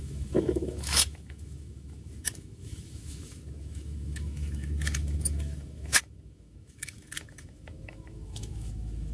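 Wind buffeting the microphone as a low rumble that swells and fades, with scattered clicks and a brief rustle from handling a telescopic fishing rod, small spinning reel and lure.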